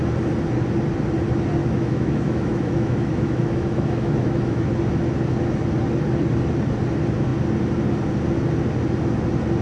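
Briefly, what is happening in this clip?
Boeing 787-9 cabin noise on descent: its Rolls-Royce Trent 1000 turbofans running steadily with a constant low hum under the rush of airflow, heard from inside the cabin.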